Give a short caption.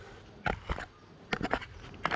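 Footsteps on stairs.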